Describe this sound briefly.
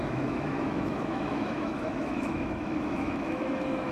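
Electric street tram running past on its rails: a steady rumbling, rolling noise with a faint high whine over it.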